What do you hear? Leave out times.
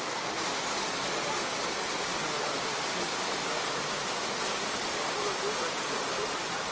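Small waterfall falling down a rock face into a pool: a steady, unbroken rush of water.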